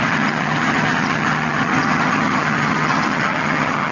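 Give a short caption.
Steady background noise, a low rumble and hiss with no distinct source, with faint, short high chirps scattered through it.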